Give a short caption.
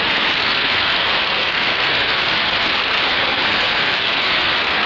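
Loud, steady static-like hiss recorded by the lighter spy camera's built-in microphone while it rides on a flying toy RC helicopter.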